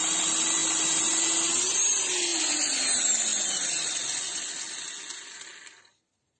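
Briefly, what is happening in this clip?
Electric drill boring into softwood with a large wood-boring bit.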